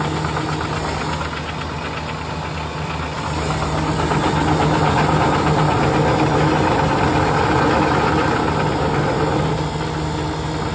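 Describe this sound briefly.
Custard machine's refrigeration compressor running steadily with a low hum while R-507 refrigerant is charged in to clear a bubbling sight glass, a sign the system is low on charge.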